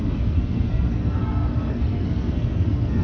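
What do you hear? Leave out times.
Automatic tunnel car wash heard from inside the car.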